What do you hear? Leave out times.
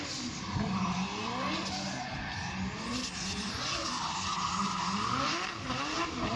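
Drift cars sliding sideways: engines revving up and down again and again as the throttle is worked through the slides, over steady tyre squeal and scrub.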